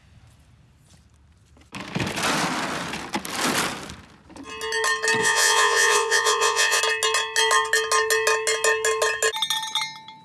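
A rattling rush like feed being tipped into a metal trough. Then, about four and a half seconds in, a metal object is struck rapidly over and over, ringing like a cowbell for about five seconds before stopping: a feed-time signal calling the horses.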